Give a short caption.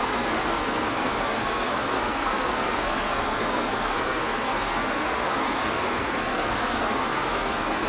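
Waterfall pouring into a pool.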